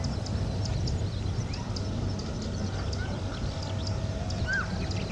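Low, steady rumble of a climbing Airbus A320-214's CFM56 jet engines. Over it are a fast, regular high ticking and a few short bird chirps, the clearest one about four and a half seconds in.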